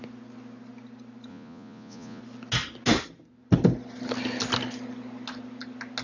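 Hand impact driver working loose the screws on a Honda CB750 carburetor bank: light metallic clicks and scrapes of the tool bit in the screw heads, with louder knocks about two and a half and three and a half seconds in, over a steady low hum.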